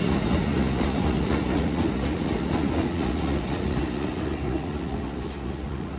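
KRL Commuter Line electric multiple-unit train running along the tracks, its wheel and rail noise and low hum slowly fading as it moves away.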